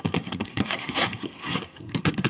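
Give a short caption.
Cardboard toy box and plastic wrapping being handled and opened by hand: irregular crinkling, rustling and tearing with many small clicks and knocks.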